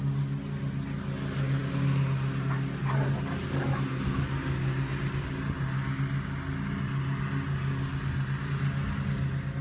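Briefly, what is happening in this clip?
A small engine drones steadily in the background while two dogs play-fight.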